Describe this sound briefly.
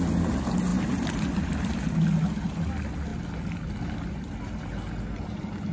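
Yamaha jet ski's engine running steadily as it pulls away across the water, its sound slowly easing off as it moves off.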